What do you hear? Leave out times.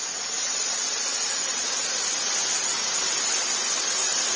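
Touchless automatic car wash spraying high-pressure water and foam jets onto a car.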